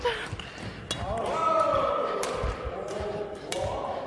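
Badminton rackets striking shuttlecocks in a fast push drill, sharp hits about a second apart, with squeaks of shoes on a wooden court floor.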